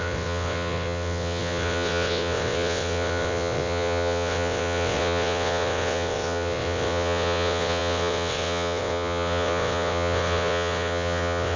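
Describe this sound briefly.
Monarch Airbus A330's twin jet engines running loud and steady as the airliner taxis and turns on the runway.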